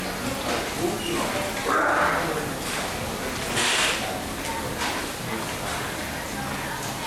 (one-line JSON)
{"title": "Hoog-Catharijne CS en Leidseveer, Utrecht, Niederlande - hallway with noise", "date": "2012-05-07 14:57:00", "description": "in front of a media market strange noises distort the recording or better: the recording becomes a sensor for the radiation that distorts the sound", "latitude": "52.09", "longitude": "5.11", "altitude": "17", "timezone": "Europe/Amsterdam"}